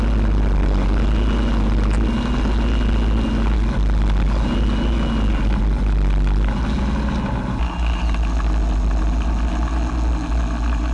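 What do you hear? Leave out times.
Quadcopter's electric motors and propellers humming steadily, heard from a camera mounted on the drone, with wind rumbling on the microphone.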